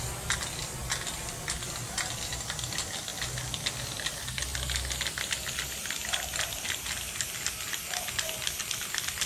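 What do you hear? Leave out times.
Aerosol spray paint can hissing as paint is sprayed onto a wall in long, steady passes.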